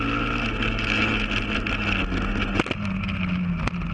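Honda Grom's single-cylinder engine running steadily under wind noise on the microphone, cutting in abruptly just after the start, with two sharp clicks about a second apart near the end.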